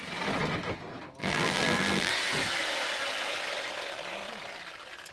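Reciprocating saw cutting through a steel exhaust pipe under a car, with a short break about one and a half seconds in before the cut resumes and then trails off near the end.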